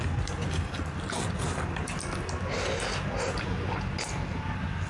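Close-miked eating sounds: spicy fried instant noodles being slurped and chewed, with wet mouth clicks and a louder slurp about three seconds in, over a steady low hum.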